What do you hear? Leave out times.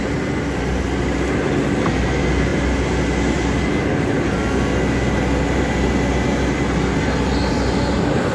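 JCB JS220LC hydraulic crawler excavator running steadily while digging a trench, its engine and hydraulics working under load.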